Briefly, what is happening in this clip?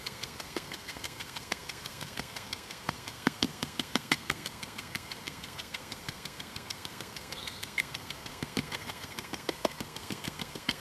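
A wooden stick ramming a 50-50 sand-and-clay molding mix into a stick-built flask frame, packing the mold.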